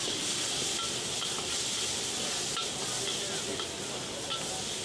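Food sizzling and hissing in hot oil in a large wok during stir-frying. A metal ladle and spatula clink sharply against the wok about six times.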